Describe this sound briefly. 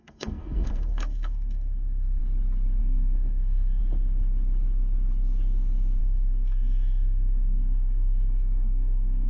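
Keys jangling and scattered clicks and knocks inside a van.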